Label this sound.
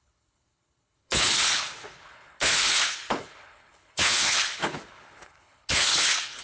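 suppressed rifle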